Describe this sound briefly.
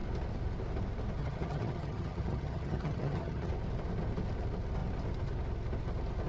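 Heavy rain falling on a car's roof and windshield, heard from inside the cabin over the steady low rumble of the car. The noise stays even throughout.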